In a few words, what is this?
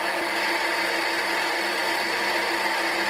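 milling machine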